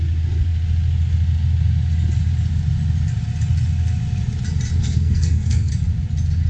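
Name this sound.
tractor engine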